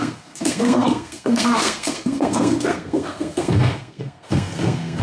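Two puppies playing rough, whining and yapping in short irregular calls, with one loud sudden burst about three and a half seconds in.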